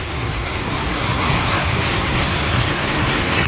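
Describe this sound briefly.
HO-scale model train running on the layout track.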